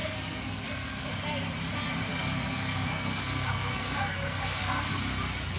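Baby macaque giving many short, high squeaks and chirps in quick succession, over a steady low hum.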